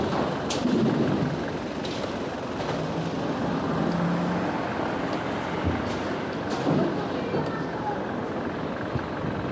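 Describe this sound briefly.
Outdoor city street ambience: indistinct chatter of passers-by over traffic noise, with a few brief knocks and clatters.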